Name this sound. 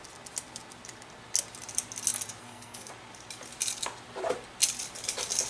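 hand tools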